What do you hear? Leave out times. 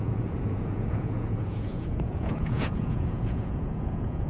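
Steady low road and wind rumble inside a moving pickup with the side window rolled down.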